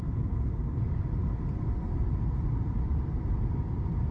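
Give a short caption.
Steady cabin noise of a Boeing 737 MAX 8 on approach, heard from a seat beside the wing: a deep rumble of airflow and its CFM LEAP-1B turbofan engine with a steady hum running through it.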